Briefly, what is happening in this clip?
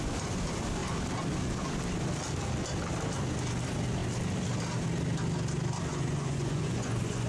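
Busy street noise.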